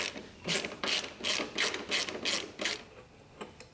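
Ratchet wrench with a 13 mm socket being swung back and forth to undo a muffler bracket bolt, the pawl clicking on each back-stroke in an even rhythm of about three strokes a second, stopping about three seconds in.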